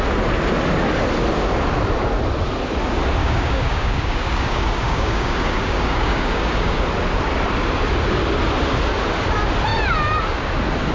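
Surf washing onto the beach, a steady hiss of waves, with wind buffeting the microphone as a low rumble. A short high-pitched cry sounds near the end.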